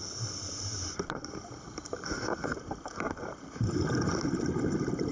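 Scuba diver breathing through a regulator underwater: a hissing inhalation early on, then a long burble of exhaled bubbles starting about three and a half seconds in. A few sharp clicks are heard along the way.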